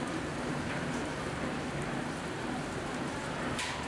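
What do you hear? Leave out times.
Eggs and noodles sizzling steadily in a frying pan on a gas burner.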